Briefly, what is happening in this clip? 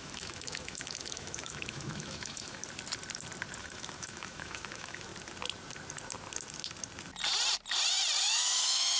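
Water running from a hose pipe and splashing over a small metal casting held in the hands, with many small clicks and drips in the later part.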